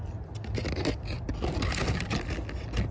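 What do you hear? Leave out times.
Rabbits scampering over dry leaves and dirt.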